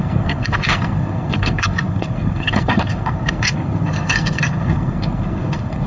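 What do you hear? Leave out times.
Hard plastic parts of a Bandai Super Minipla Rectioneter model kit clicking and tapping as they are handled and pressed together, in scattered clusters of short sharp clicks over a steady low background rumble.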